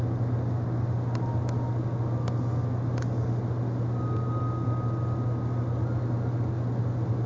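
A steady low hum over an even background hiss, with four faint clicks between about one and a half and three and a half seconds in.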